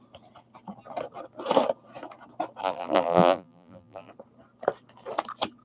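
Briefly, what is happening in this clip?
Plastic shrink wrap crinkling and tearing as a trading-card box is unwrapped and opened, with irregular rustling, scraping and sharp crackles throughout.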